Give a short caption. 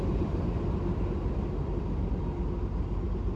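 Alsthom diesel-electric locomotive running light, its diesel engine drumming with a steady low drone.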